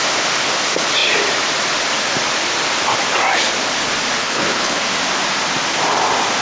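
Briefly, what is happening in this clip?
Steady, even rushing hiss like running water.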